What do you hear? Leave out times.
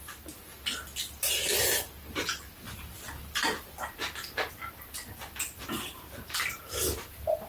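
Eating sounds: slurping and chewing of bean sprout soup, with spoons and chopsticks clicking irregularly against bowls.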